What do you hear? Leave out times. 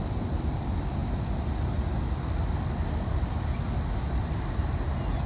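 Outdoor summer ambience of insects: a steady high drone with many short scattered chirps above it, over a low, even background rumble.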